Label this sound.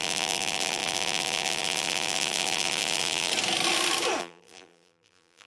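impact wrench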